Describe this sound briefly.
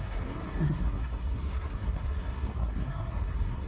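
Wind buffeting the microphone over the wash of waves, with a steady low rumble underneath.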